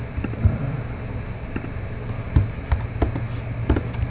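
A few scattered computer keyboard keystrokes and clicks, spaced irregularly, over a faint steady low hum.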